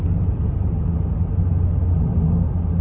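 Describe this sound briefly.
Cabin noise of a 2011 Chevrolet Traverse cruising at about 60 mph: a steady low road and drivetrain rumble.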